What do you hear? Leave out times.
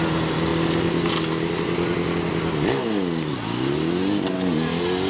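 Sport motorcycle engine held at steady revs.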